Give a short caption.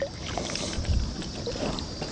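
River water sloshing and splashing around a landing net held in the current.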